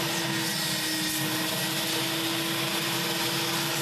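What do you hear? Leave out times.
A cordless drill spins a scrub brush on a soaped cloth car seat with a steady high whine.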